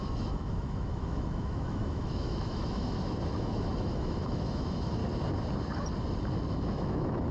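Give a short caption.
Steady rush of wind buffeting the microphone from the airflow past a rigid-wing hang glider flying at about 30 mph.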